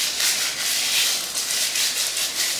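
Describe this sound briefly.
Gloved fingers massaging hair dye through wet, dye-coated hair: faint, irregular rubbing and rustling.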